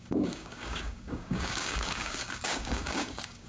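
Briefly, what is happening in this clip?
Plastic mailers and padded envelopes tossed onto a rug one after another. Each lands with a sudden slap and a crinkle of plastic, several times, with light rustling of packaging in between.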